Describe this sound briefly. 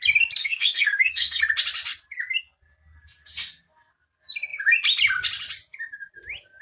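White-rumped shama singing in bouts.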